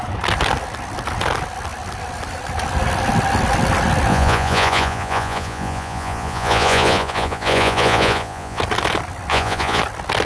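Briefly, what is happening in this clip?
Bicycle rolling over rough, cracked asphalt: a steady tyre rumble with frequent, irregular rattles and knocks as it hits bumps and patches.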